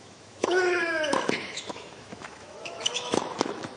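Tennis ball struck by rackets and bouncing on the hard court during a doubles rally: several sharp, irregular hits over the last two and a half seconds. A short vocal call is heard about half a second in.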